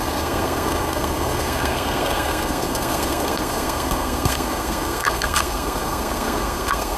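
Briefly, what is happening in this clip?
Steady soft pattering of wet snow and drips falling through leafy, snow-laden woods, with a handful of sharp single ticks scattered through it.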